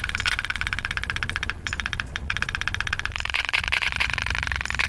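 Candle-fired pop-pop boat steam engine made from a pop can, putt-putting steadily as a fast, even train of small pops: the boiler is running and driving the boat along.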